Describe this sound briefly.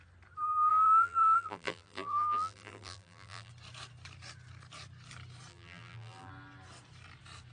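Animal calls.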